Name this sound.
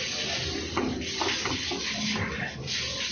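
washing machine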